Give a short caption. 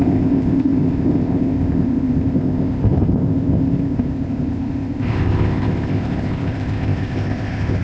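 Engine of a small fishing boat running steadily.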